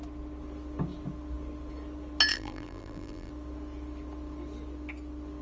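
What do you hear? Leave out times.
Ceramic bowls, mugs and drinking glasses clinking and knocking as they are set on a white wire-mesh kitchen rack: scattered single clinks.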